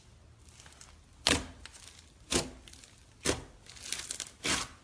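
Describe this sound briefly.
Hands kneading, squishing and stretching fluffy pink slime: a run of sticky pops and crackles.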